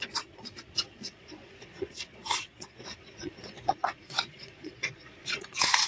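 Small clicks and crackles of fingers picking through egg fried rice and kerupuk crackers on a plate, with a louder crackling burst about five and a half seconds in as a mouthful is taken.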